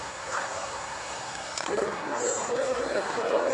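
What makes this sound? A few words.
animal call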